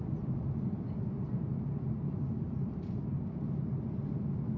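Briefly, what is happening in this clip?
Steady low cabin noise of an Airbus A330-300 airliner in cruise, heard from inside the passenger cabin: engine and airflow noise.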